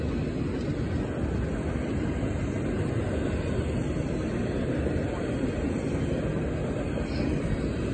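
Intermodal freight train's double-stack container well cars rolling past close by, a steady low rolling noise of steel wheels on the rails.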